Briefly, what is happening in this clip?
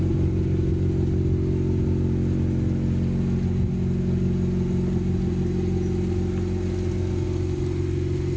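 A motor runs with a steady low drone, its pitch shifting slightly a few times.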